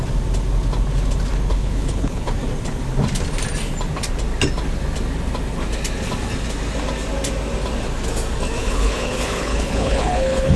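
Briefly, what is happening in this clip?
Heavy motorhome on the move.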